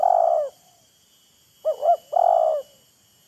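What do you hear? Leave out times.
Spotted dove cooing.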